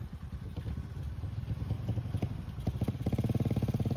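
Vehicle engine running with rapid, even firing pulses. It grows louder as the revs come up about three seconds in.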